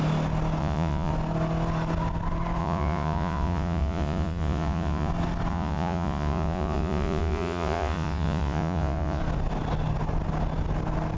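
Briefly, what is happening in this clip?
Subaru WRX STi's turbocharged flat-four engine driven hard on a race track, its note climbing under acceleration and dropping back at upshifts and braking for corners, several times over. Steady wind and road noise sits beneath it throughout.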